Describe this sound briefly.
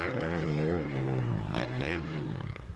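Suzuki motocross bike engine being ridden hard, revving up and dropping back again and again with the throttle, its pitch repeatedly climbing and falling.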